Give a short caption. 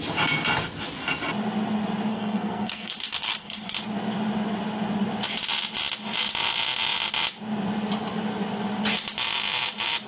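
MIG welder tack-welding the exhaust pipe.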